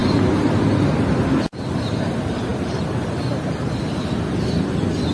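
Steady city traffic rumble, with faint short high chirps repeating over it. The sound breaks off for an instant about a second in.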